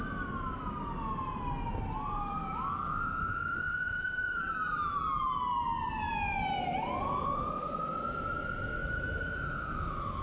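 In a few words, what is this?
siren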